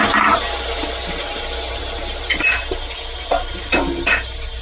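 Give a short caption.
Diced raw chicken tipped into hot oil in a metal paella pan, setting off a sizzle that starts suddenly and settles to a steady lower hiss as the meat begins to sear. A few short clinks and knocks against the pan break in along the way.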